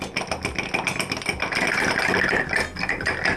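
Bar spoon stirring large ice cubes in a cut-glass rocks glass: a rapid, continuous clinking and rattling of ice against glass and spoon, louder in the second half.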